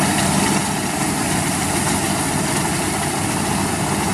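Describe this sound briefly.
CLAAS Crop Tiger 30 combine harvester running steadily while cutting and threshing rice, its engine and machinery making a loud, even drone.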